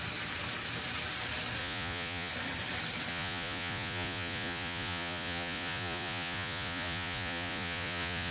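Steady hiss of a masala of spices and oil cooking in a pan over a gas burner, with grated coconut just added on top.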